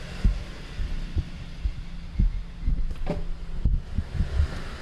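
Cats scrabbling and thumping on a cardboard box: irregular dull thuds, thickest in the second half, over a low steady hum.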